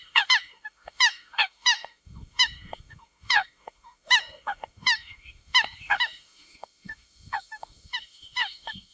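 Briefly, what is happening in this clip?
Eurasian coots calling.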